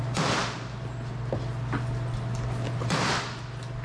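Two gunshots about two and a half seconds apart, each a sharp crack with an echoing tail, with two faint clicks between them.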